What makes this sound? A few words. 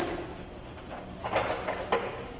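milling machine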